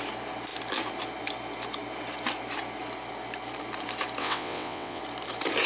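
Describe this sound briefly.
Cardboard Priority Mail box being handled and opened: scattered clicks, taps and scrapes on the carton.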